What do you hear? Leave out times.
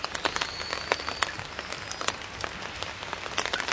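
Steady rain falling, with many sharp drop impacts close by.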